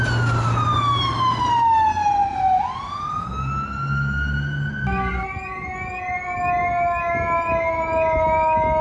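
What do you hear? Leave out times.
Emergency vehicle sirens going past in turn: an ambulance siren wailing up and down.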